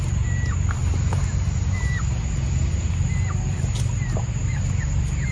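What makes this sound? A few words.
birds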